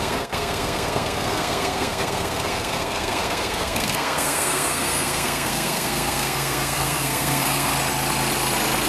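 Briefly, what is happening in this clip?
Gas engine of a LumberMate 2000 portable band sawmill running under load as its band blade cuts lengthwise through a white oak log. The engine note shifts a few times as the load changes.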